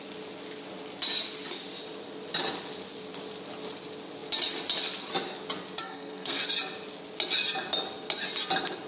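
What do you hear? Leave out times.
Perforated metal ladle scraping and clinking against a kadai and a steel plate as cooked potato masala is scooped from the pan.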